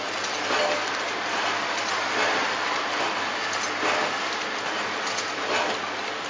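LT-240A vertical form-fill-seal sachet packing machine running a trial on freshly threaded film: a steady mechanical hum with repeated clacks as it pulls film and heat-seals bags.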